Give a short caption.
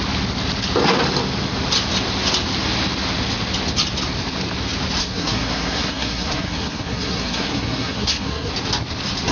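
Fishing boat's engine and deck machinery running steadily, with a continual clatter of net gear and fish being handled as a gillnet is hauled and picked.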